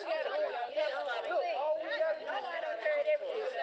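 Several people talking loudly over one another, a jumble of overlapping voices with no single clear speaker.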